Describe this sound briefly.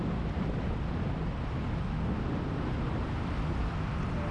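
Royal Enfield Thunderbird 350's single-cylinder four-stroke engine running steadily at cruising speed inside a road tunnel.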